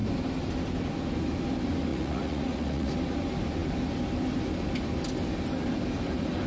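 Steady cockpit noise of a Boeing 737-800 taxiing: the hum of its CFM56-7B engines and air conditioning, with a brief low thump at the very start and a few faint clicks.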